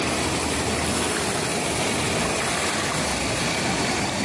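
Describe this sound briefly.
Small waves breaking and washing up a sandy beach: a steady surf noise.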